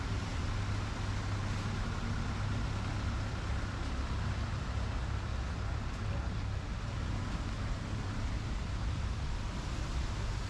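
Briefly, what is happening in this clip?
Steady street traffic noise: a constant low engine hum under an even hiss, with no pauses or sharp sounds.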